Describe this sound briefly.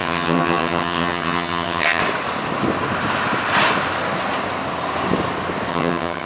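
Demolition excavators tearing down a stadium's concrete and steel structure: a continuous clatter of crashing debris and scraping metal.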